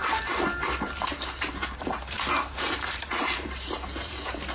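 Close-miked eating sounds: chewing and wet mouth noises coming in short, irregular bursts, over a steady low hum.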